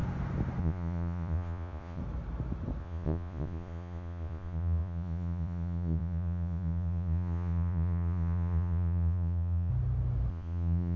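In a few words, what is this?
car engine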